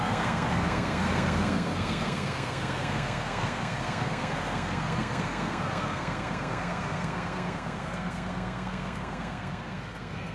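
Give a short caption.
Freightliner tractor unit's diesel engine pulling away and driving off, the engine note rising and falling several times as it accelerates through the gears.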